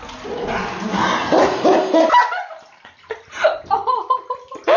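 Icy bathwater splashing as a head comes up out of it, with gasping. From about two and a half seconds in come a string of short, sharp yelps and cries at the cold.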